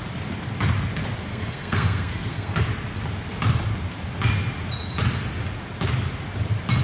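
A basketball being dribbled on a hardwood gym floor, bouncing about once a second, with short high sneaker squeaks in between.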